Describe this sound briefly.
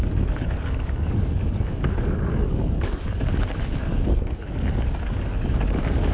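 Wind rushing over the microphone and the rumble and rattle of a full-suspension Giant Trance Advanced mountain bike riding fast down a dirt trail, with scattered knocks from bumps.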